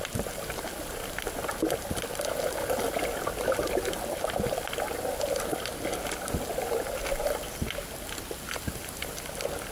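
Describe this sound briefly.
Muffled underwater water noise, gurgling and sloshing, heard from beneath the surface.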